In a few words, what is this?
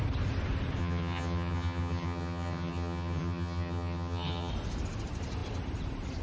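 ambient rumble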